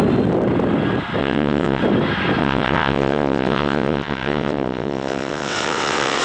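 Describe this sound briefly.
Boeing 767-300 jet engines on landing.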